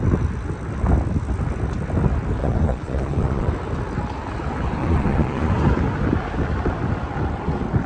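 Wind buffeting the microphone of a camera carried on a moving bicycle: a steady, gusting low rumble with a hiss that swells slightly about halfway through.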